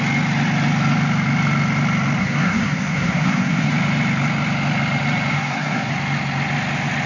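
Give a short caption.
Air-cooled VW flat-four stroker engine (78 mm stroke, 92 mm bores, single Zenith 32NDIX carburettor) running steadily on a stand during break-in, with a thin steady whine above the engine note.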